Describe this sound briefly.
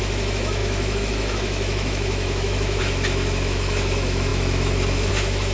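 JCB 3DX backhoe loader's diesel engine running steadily while its backhoe arm works.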